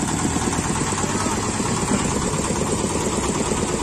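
An engine idling steadily, with a fast, even pulse.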